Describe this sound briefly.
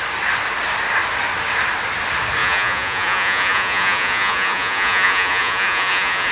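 Bulleid Rebuilt Battle of Britain three-cylinder steam locomotive exhausting as it approaches.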